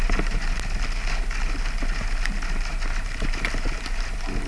Wet, snowy day. A pair of contact microphones and geophone on aqua jump fence.